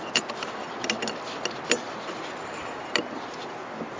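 Light, irregular metallic clicks and taps from an oil pump rotor being worked by hand into the outer rotor inside the pump body of a Toyota VVT-i engine.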